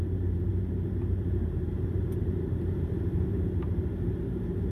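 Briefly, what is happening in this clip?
Cabin noise of a Bombardier Dash 8-400 in flight, heard from a seat beside the wing: a steady low drone from the Pratt & Whitney Canada PW150A turboprop and its six-blade propeller.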